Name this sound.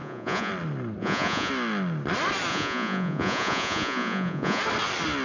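motorcycle engine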